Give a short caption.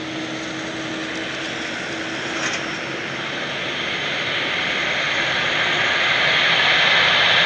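Jet airliner's engines, growing steadily louder as the aircraft comes nearer.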